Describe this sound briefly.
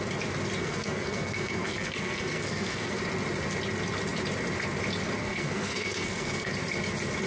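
Masala-coated fish pieces sizzling steadily in hot oil in a kadai.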